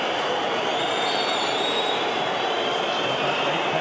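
Football stadium crowd noise, a loud steady din from the stands, with shrill whistling held over it as the penalty is about to be taken.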